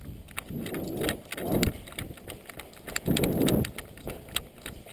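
Running footsteps on a concrete floor with gear rattling, heard as a quick run of clicks and knocks. Several louder rushes of low noise hit the microphone, the loudest about three and a half seconds in.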